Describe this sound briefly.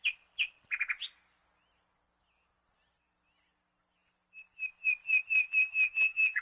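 A bird singing.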